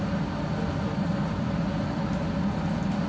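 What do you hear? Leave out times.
Electric butter churn's motor running steadily with a constant hum, churning to make butter, with a few faint ticks.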